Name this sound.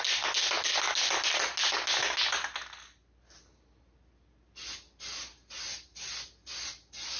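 spray paint can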